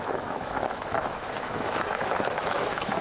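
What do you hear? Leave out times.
The knobby tires of an Arctic Cat 500 TRV ATV crunching over gravel as the machine is pushed by hand, engine off, along with the pusher's footsteps.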